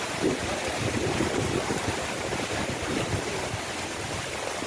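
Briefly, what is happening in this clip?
Strong gusty wind buffeting the microphone over heavy rain and choppy harbour water slapping against the quay, with a few brief louder gusts.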